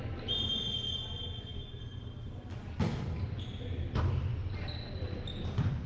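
A volleyball rally on a hardwood gym floor: shoes squeaking on the floor in the first half, then three sharp hits of the ball about a second apart, with players' voices.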